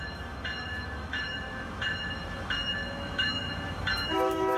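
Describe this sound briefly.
Train horns with a bell ringing steadily throughout. First a faint horn chord sounds a few times over the ringing.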